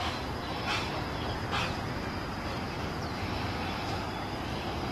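Woodland park ambience: a steady low background rumble with a few short bird calls, the clearest about a half and one and a half seconds in.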